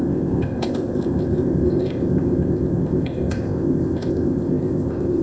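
A person chewing fried fish and picking it off the bone with the fingers, with a handful of faint sharp clicks scattered through, over a steady low hum.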